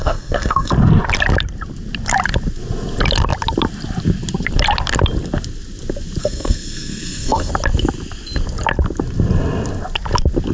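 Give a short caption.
Underwater sound picked up through an action camera's waterproof housing: a constant water rush with many irregular clicks and knocks from the freediver's movement and gear during a descent.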